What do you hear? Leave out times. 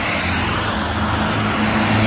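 Road traffic: a car passing close by.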